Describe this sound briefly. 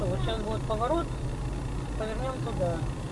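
Dashcam audio from inside a moving car.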